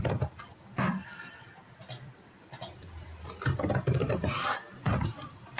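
Computer keyboard being typed on in several short bursts of keystrokes, as text is entered into a name field.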